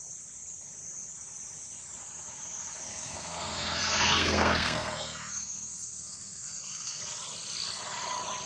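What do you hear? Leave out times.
Insects in a steady, high-pitched chorus that wavers slowly and evenly.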